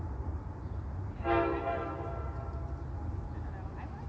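Train horn giving one short blast, a chord of several notes, about one and a half seconds in, fading away over about a second, over a steady low rumble.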